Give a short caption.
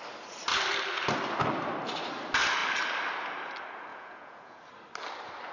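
Baseball bat striking balls in a batting cage: a few sharp cracks of contact.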